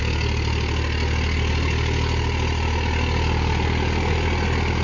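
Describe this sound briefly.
IMT 533 tractor's three-cylinder diesel engine running steadily.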